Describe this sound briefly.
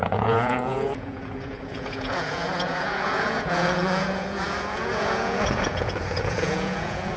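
Rally car engine driven hard on a mountain stage.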